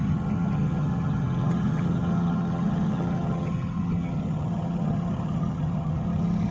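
Outboard motor driving an inflatable dinghy, running steadily under way. Its note changes about halfway through, then holds steady.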